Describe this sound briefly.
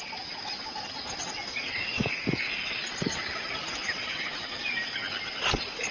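Jungle ambience: a steady high insect drone with birds chirping, and several sharp clicks scattered through.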